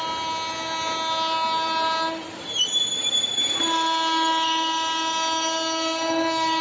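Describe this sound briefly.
WAP7 electric locomotive sounding its horn in two long blasts as it approaches at high speed.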